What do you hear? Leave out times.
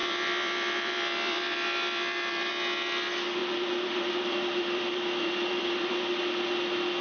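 Table saw running steadily, its blade cutting a shallow scoop across the underside of a wooden chair-seat blank as the blank is pushed over it on a jig. The cutting sound rises several times over the steady motor note, about four passes, with the blade biting into the wood on each.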